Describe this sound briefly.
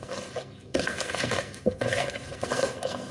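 Hand mixing flour and egg in a plastic bowl.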